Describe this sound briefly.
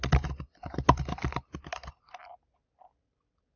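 Typing on a computer keyboard.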